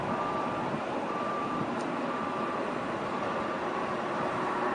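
Four-engine Airbus A340 jet on final approach: a steady rushing roar with a faint engine whine. A reversing beeper beeps about once a second for the first three seconds.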